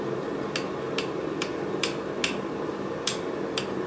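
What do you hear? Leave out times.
Tekton hand hammer striking 3/8-inch 1018 steel bar on an anvil face while forging a hook, in groups of sharp metallic blows.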